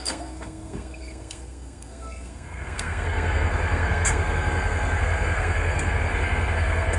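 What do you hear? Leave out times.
Diesel locomotive engine running close by with a steady, deep, rapidly pulsing drone.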